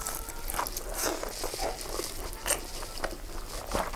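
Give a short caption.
Close-miked chewing of hand-fed mouthfuls of rice and dry-fried vegetables, full of sharp wet mouth clicks and smacks.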